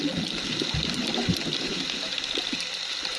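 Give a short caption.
Underwater sound picked up by a submerged camera: a steady hiss of the sea with many scattered small clicks and crackles. Low, wavering swirls of moving water come and go through it.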